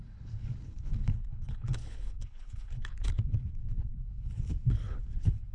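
Ice axe being planted into firm snow and crampons kicking steps, a quick series of crunching strikes, over a heavy low rumble on the action camera's microphone.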